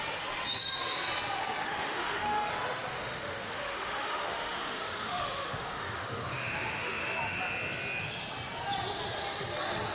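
Basketball gym ambience in a large echoing hall: basketballs bouncing on the hardwood floor under a steady chatter of players' and spectators' voices, with a couple of brief high-pitched squeals, about half a second in and again around six and a half seconds in.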